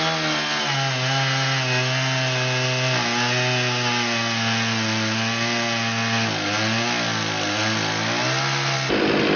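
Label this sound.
chainsaw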